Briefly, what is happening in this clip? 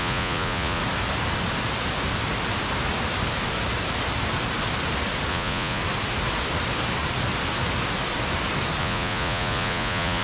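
Waterfall: a steady, loud rush of falling water.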